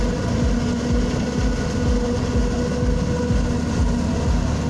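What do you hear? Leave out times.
A tractor and a self-propelled forage harvester chopping maize run together at close range, a steady heavy engine drone with a constant hum over it.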